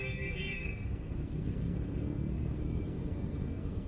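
Road traffic: motor vehicle engines running with a steady low rumble, and a vehicle horn sounding once for about a second at the start.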